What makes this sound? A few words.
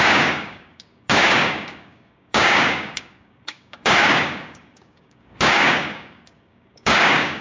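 gunshot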